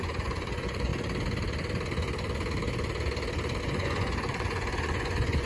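A tractor's diesel engine idling steadily.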